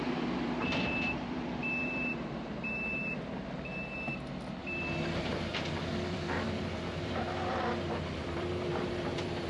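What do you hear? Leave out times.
Heavy construction equipment with diesel engines running steadily.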